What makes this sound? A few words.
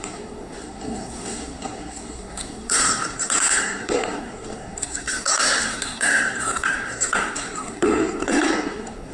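clay cup crunching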